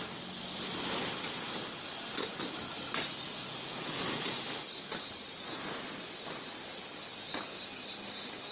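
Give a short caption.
Steady high-pitched insect drone, with irregular knocks and cracks scattered throughout.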